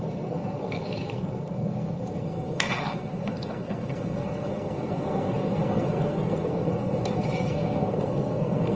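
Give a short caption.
Breadcrumb-coated potato tikki shallow-frying in hot oil.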